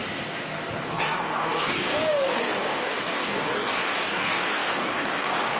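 Ice hockey rink noise: a steady wash of crowd and arena sound with a few sharp knocks. A short held tone sounds a little over half a second in, and a single raised voice calls out about one and a half seconds in.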